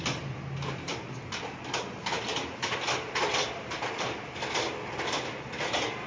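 Subway train wheels clattering over rail joints, a steady run of sharp clanks about three a second.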